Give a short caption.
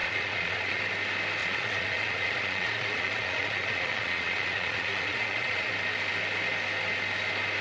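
Milling machine running steadily, a constant mechanical hum with a high gear whine from the spindle drive.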